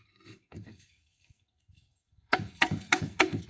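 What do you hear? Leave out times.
Hammer blows on old particleboard cabinet panels while clearing out leftover nails. A few scattered knocks come first.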